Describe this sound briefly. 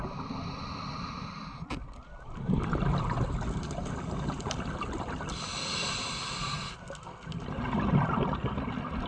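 Scuba diver breathing through a regulator underwater.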